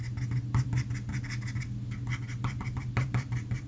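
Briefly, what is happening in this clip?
Soft graphite pencil scratching faintly on drawing paper in quick, short, irregular strokes as fur hairs are drawn with the pencil's point, over a low steady hum.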